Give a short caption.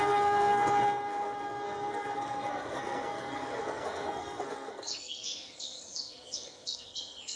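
Diesel locomotive's multi-tone air horn blowing long over the rumble of the passing train.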